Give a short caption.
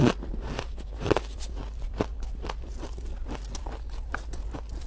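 Bites and chewing crunches into a crumbly block of purple ice.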